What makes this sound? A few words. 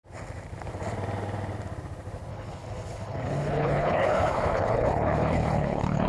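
ATV engine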